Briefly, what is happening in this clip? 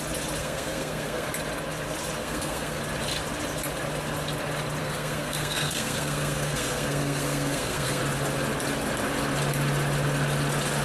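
Heritage diesel train engine running and growing louder as the train approaches.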